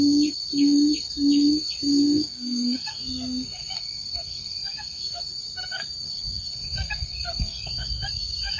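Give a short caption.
Buttonquail's low booming call.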